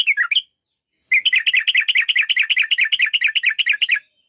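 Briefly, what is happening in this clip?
Yellow-vented bulbul singing.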